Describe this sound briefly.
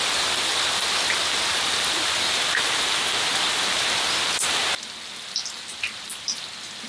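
Rain falling.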